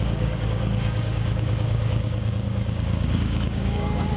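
A fishing boat's engine running with a steady low drone, heard from the open deck.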